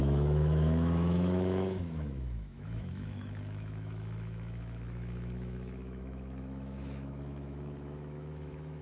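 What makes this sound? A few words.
car engine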